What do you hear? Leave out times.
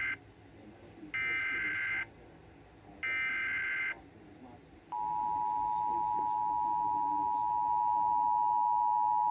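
Emergency Alert System tones played through a computer speaker.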